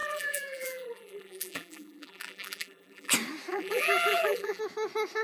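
A person's voice imitating a toy car's engine dying: one long whine falling in pitch and fading over about two seconds. About three and a half seconds in comes a fast stuttering vocal sound, about six pulses a second, with a rising-and-falling whine over it, like an engine being cranked that will not start.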